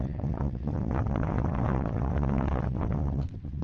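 Wind buffeting the microphone, a steady low rumble that eases briefly about three and a half seconds in.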